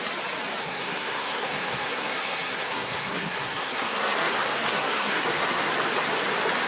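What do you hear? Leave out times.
Steady wind and rushing water over a choppy river.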